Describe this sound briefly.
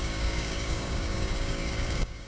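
A 1939 James Autocycle's 98cc Villiers Junior two-stroke engine running steadily under way, with wind rumbling on the helmet-mounted microphone.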